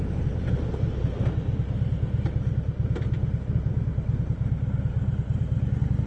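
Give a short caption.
Harley-Davidson Ultra Classic Limited's Twin Cam 103 V-twin, heard from the bike itself.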